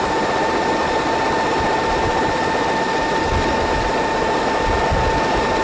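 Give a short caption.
Steady aircraft engine and airflow noise heard from aboard, with a constant high whine running through it.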